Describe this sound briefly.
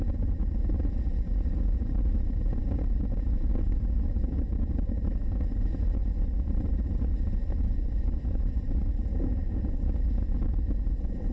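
Steady, loud riding noise of a 2023 Honda NC750X at highway speed: a deep rumble of wind on the helmet-mounted camera's microphone over the bike's 745 cc parallel-twin engine, with no gear changes or revving.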